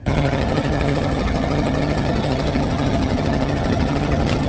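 Diesel engine of a 500-horsepower MAN tractor unit idling steadily, starting about a quarter second in, with a short high click near the end.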